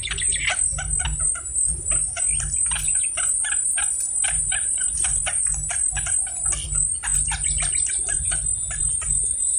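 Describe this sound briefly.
Yellow bittern chicks calling from the nest as they beg to be fed: a rapid, clicking chatter. A steady, high-pitched pulsing buzz runs behind it.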